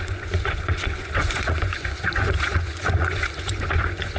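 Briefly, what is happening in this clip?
Wind buffeting a board-mounted GoPro's microphone with a steady low rumble, over water rushing and spraying against a kiteboard as it skims across the surface, with many small sharp ticks of spray.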